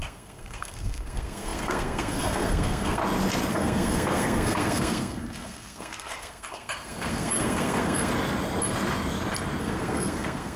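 Sliding barn door rolling along its aluminium-angle track on home-built pulley rollers, with its plywood-disc guide running in an aluminium channel at the bottom. It rumbles open for about five seconds, pauses briefly, then rumbles closed again.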